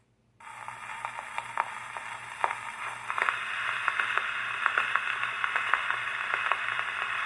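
Needle of an acoustic upright cabinet phonograph set down on a spinning 78 rpm record: a brief scratch as it touches down, then the lead-in groove's surface hiss with scattered clicks and crackles that grows louder.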